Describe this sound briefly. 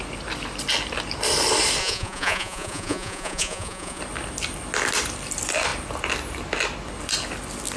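A person eating close to the microphone: chewing and crunchy bites of food, including fresh green chilli, with a few short louder noisy bursts scattered through.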